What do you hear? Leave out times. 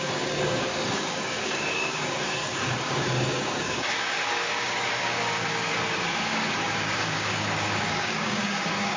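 Angle grinder cutting through the steel tubes of a car's roll cage.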